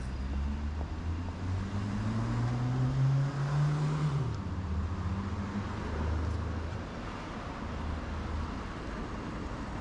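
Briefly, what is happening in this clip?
Road traffic.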